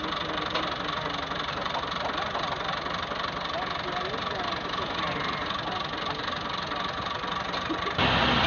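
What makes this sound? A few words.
tractor engine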